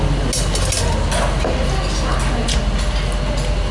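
Metal spoon and chopsticks clinking against dishes and an earthenware soup pot while eating, several short sharp clinks spread through, over a steady low hum of room noise.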